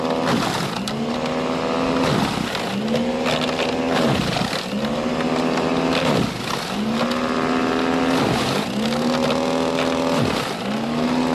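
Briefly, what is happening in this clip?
Greenworks 13-amp 20-inch electric snow blower running under heavy load in plow-packed snow.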